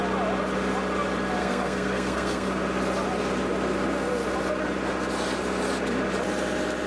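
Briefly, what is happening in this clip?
A fire engine's motor running steadily.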